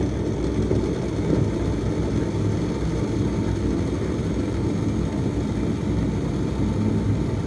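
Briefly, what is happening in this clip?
Redmond glass electric kettle boiling a water-and-vinegar descaling solution: a steady low rumble of water at a rolling boil.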